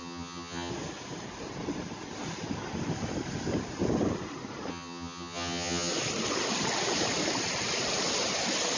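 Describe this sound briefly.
Water rushing past the hulls of a sailing catamaran making 11 to 12 knots, with wind buffeting the microphone.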